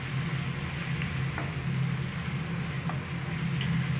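Shredded chicken and vegetables sizzling in a steel pot as a spatula stirs them, with a few faint scrapes against the pot. A steady low drone of a noisy kitchen exhaust fan runs underneath.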